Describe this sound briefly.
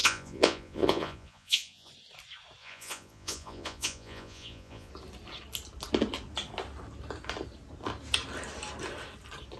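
Close-up eating sounds: a metal spoon clinking and scraping irregularly in a ceramic soup bowl, with chewing in between.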